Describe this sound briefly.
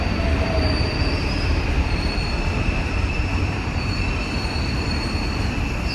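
JR-West Series 323 commuter train running into the station and slowing.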